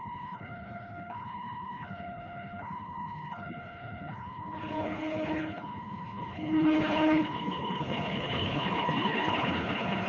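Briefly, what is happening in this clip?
Level-crossing warning alarm sounding a repeating two-tone chime.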